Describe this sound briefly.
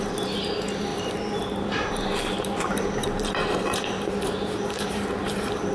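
Eating sounds: fingers mixing rice on a terracotta plate and chewing.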